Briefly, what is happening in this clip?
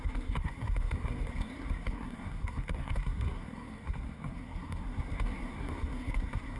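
2001 Yamaha YZ426F's four-stroke single-cylinder dirt-bike engine, ridden at low, uneven revs over rough ground with knocks from the bumps.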